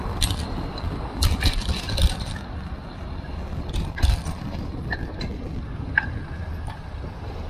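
Bicycle riding along a city street: steady wind and road rumble on the microphone, broken by a handful of sharp clicks and rattles from the bike, most of them in the first half and again about four seconds in.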